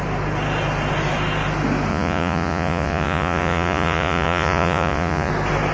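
Steady background noise of the lecture recording, an even hiss with a low steady hum underneath, with no distinct events.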